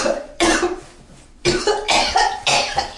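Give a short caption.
A person coughing repeatedly.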